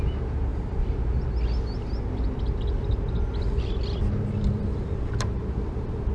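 Steady low wind rumble on an outdoor microphone, with a few faint high chirps in the first half and one sharp click about five seconds in.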